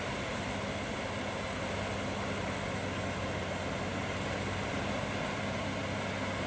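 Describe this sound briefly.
Valtra S352 tractor's six-cylinder diesel running steadily at high revs under heavy load, driving a Valentini Demonio 2000 forestry tiller whose rotor churns through soil and roots.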